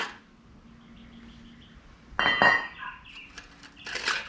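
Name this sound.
impact wrench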